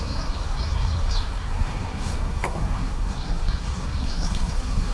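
Small songbirds chirping in two short runs of quick high notes, over a steady low rumble of wind on the microphone.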